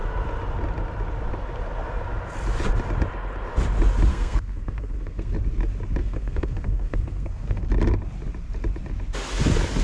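Plastic sea kayak being dragged over snow, its hull scraping and rumbling along the ground, with a few sharp knocks. The sound changes abruptly twice, about four and nine seconds in.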